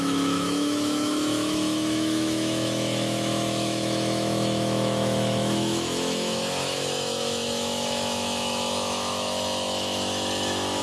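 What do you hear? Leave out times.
Chevrolet Vega wagon doing a burnout: the engine is held at high revs with the rear tyres spinning on the spot.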